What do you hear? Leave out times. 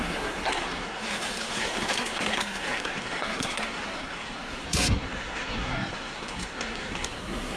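Mountain bike ridden fast down a dirt singletrack: tyres rolling over dirt, rocks and roots with the chain and frame rattling and clattering over the bumps.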